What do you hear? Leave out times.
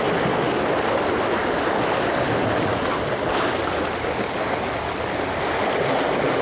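Surf washing against a jetty, with wind.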